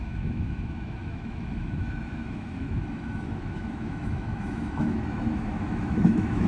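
MÁV class V43 (431) electric locomotive and its passenger coaches rolling slowly past on the rails: a steady low rumble of wheels with a faint steady whine, growing louder near the end as the locomotive comes close.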